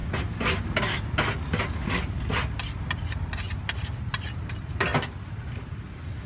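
Metal spatula scraping and tapping on a flat steel griddle in quick repeated strokes, about two to three a second, stopping a little after four and a half seconds in.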